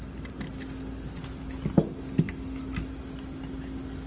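Parts of a torn-down LG linear compressor's stator, the plastic coil housing and its laminated metal core segments, knocking together as they are pulled apart by hand. There are two sharp knocks about two seconds in, then a lighter click, over a steady background hum.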